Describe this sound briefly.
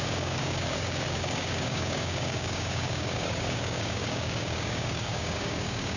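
Grumman S-2 Tracker's two Wright R-1820 nine-cylinder radial engines running steadily during a ground run, propellers turning, with a fast, even low throb.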